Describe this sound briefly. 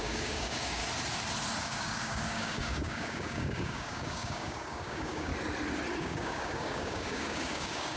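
Road traffic going past: a steady hiss of cars that swells and fades as vehicles pass.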